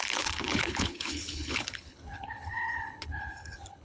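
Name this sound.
leaves rustling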